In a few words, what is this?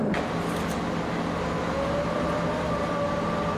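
hammer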